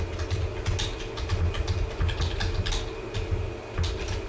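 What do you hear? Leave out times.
Typing on a computer keyboard.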